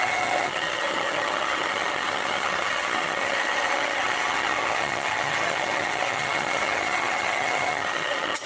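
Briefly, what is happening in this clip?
CNC milling machine's spindle turning a hardenable tool-steel blank while a fixed cutter turns grooves into it, the mill working as a lathe.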